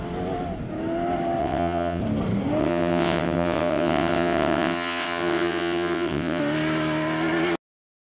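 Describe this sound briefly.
Toyota Hilux rally-raid car's engine revving hard at speed on a dirt track, revs rising and falling with gear changes.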